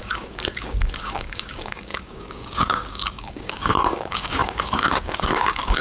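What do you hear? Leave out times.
Close-miked biting and chewing of hard, chalky grey lumps: repeated sharp crunches and crackles as the pieces break in the mouth.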